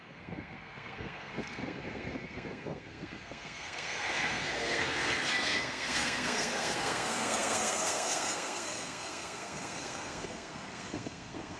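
Boeing 737 jet on landing approach passing low overhead. Its turbofan roar and whine swell to a peak about halfway through and then fade as it moves away, with the whine dropping in pitch as it passes.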